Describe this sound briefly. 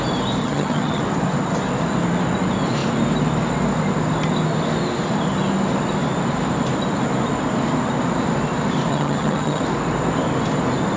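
Steady outdoor background noise, an even low hum and hiss.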